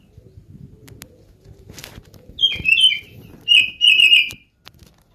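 Oriental magpie-robin (kacer) giving two short bursts of loud, cat-like calls in the middle, each under a second long, with a few faint clicks before them.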